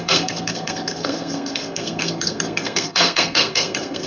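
Ghee and flour being beaten into a paste in a bowl: a utensil clicking and scraping against the bowl in quick, irregular strokes, with a faster flurry about three seconds in.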